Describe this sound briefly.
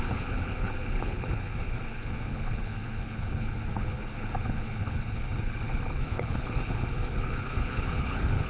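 Kawasaki motorcycle riding at speed on a gravel road: a steady low engine and tyre rumble under heavy wind noise on the microphone, with a few sharp clicks.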